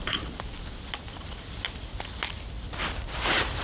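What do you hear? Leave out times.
Folding camp bed frame being unfolded by hand: irregular sharp clicks and clacks as its legs and joints knock together and snap into place.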